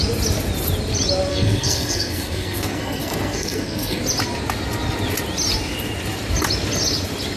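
A large knife scraping scales off a tilapia on a wooden chopping block in short repeated strokes, with one sharp knock about two-thirds of the way through, over steady market background noise.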